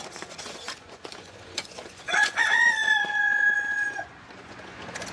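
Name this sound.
rooster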